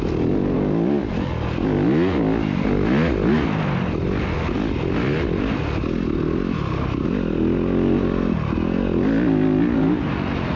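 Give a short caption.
Dirt bike engine being ridden.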